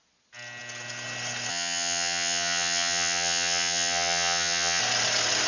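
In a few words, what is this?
lathe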